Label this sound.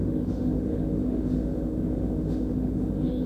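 hum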